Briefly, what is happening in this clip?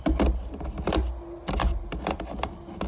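Steel parts of a bearing puller kit clicking and knocking against each other and against their moulded plastic case as they are handled.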